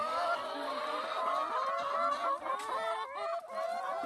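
A flock of hens clucking in a hen house, many calls overlapping into a continuous chatter.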